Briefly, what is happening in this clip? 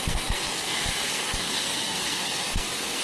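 Tomato chutney simmering in a kadai: a steady soft sizzle with a few scattered pops and spatters as the thick paste bubbles.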